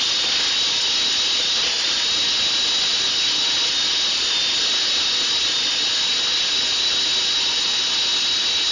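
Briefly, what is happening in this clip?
Food processor motor running steadily as it grinds dry, hard leftover gingerbread into crumbs for ginger flour: a loud, even whir with a thin high whine.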